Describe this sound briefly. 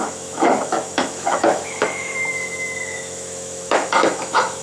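Irregular clicks, taps and short scraping sounds of hands and tools working on a jet ski, over a steady faint hum.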